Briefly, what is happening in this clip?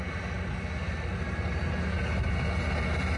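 Caterpillar motor scraper's diesel engine running as the machine works across the field, with a whining note above the low drone.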